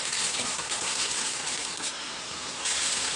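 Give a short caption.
Crisp fried chicken pieces tumbling from a wire mesh strainer into a steel bowl of seasoned chicken, a dense crackle of many small knocks and rustles.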